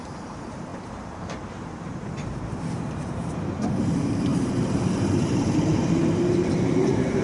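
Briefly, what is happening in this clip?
London Underground 1973 Stock Piccadilly line train pulling away from the platform.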